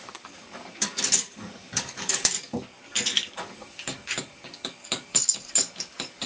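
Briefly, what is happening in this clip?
Plastic Connect Four discs being dropped into the upright grid, each one clattering and rattling briefly down its column.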